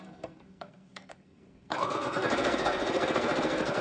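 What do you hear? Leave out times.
Brother CE1100PRW computerized sewing machine stitching through paper.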